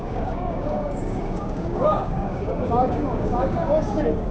The protest in Istanbul still continue, everyday police water cannon trucks and several squadron of policemen over-equiped are positionned in Istiklal .
Istiklal street is one of the more frequented street in Istanbul, activist are screaming their dissatisfaction and are backed by the rest of the people.
Beyoğlu/Istanbul Province, Turkey, August 2013